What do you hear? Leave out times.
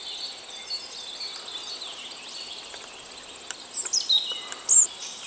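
Outdoor nature ambience: birds chirping and calling over a steady high-pitched insect trill, fading in and growing gradually louder.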